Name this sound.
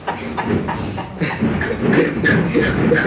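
laughter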